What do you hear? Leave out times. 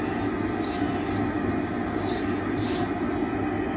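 Steady whirring of a dental lab trimming box's dust suction and handpiece motor, with a faint whine.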